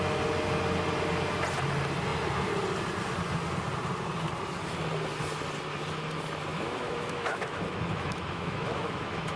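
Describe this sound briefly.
Car engine and tyre noise heard from inside the cabin while driving on a wet, slushy road.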